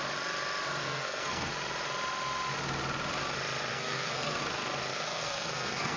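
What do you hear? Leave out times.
Cordless reciprocating saw cutting into a steel pedal bush clamped in a vise, slotting it to free it from the shaft.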